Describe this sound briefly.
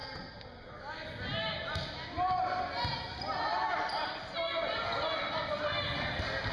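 Volleyball rally on a hardwood gym floor in a large, echoing hall: sneakers squeaking.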